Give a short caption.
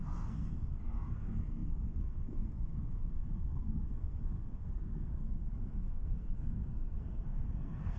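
Car cabin noise at cruising speed: a steady low rumble of tyres on the road and the running engine.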